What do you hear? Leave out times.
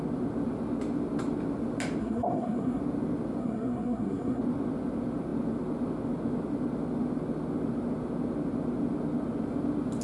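Classroom room tone: a steady low machine hum.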